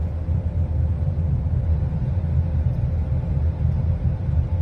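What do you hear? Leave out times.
Steady low rumble in the cockpit of an Airbus A220 taxiing with its engines running, with a faint steady tone through it.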